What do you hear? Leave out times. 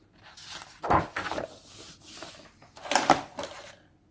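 Paper pages of a large bound notebook being turned and smoothed flat by hand.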